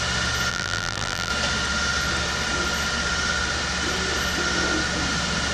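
Steady room noise: an even hiss with a constant low electrical hum and a thin steady whine, with no distinct event.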